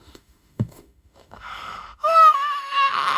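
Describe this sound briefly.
A man crying out with emotion.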